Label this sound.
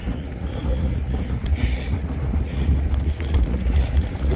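bicycle ride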